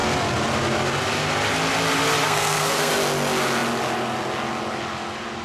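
Two drag-racing cars with Chevrolet 409 big-block V8s launching at full throttle and accelerating down the strip, engine pitch climbing. They are loudest as they pass about two and a half seconds in, then fade into the distance.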